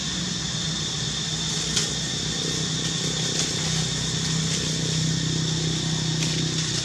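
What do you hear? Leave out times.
Steady low mechanical hum, like a running motor.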